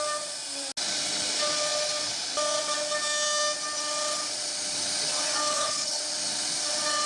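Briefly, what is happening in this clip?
CNC router spindle carving a wooden bed panel: a steady high whine over the hiss of the bit cutting wood. The whine breaks off and returns again and again as the bit moves through the cuts.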